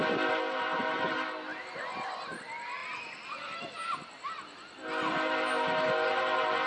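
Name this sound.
horn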